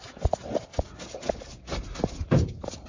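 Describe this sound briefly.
Irregular knocks, taps and scrapes of a gloved hand spreading duct mastic along the seams and S-clips inside a galvanized sheet-metal duct transition.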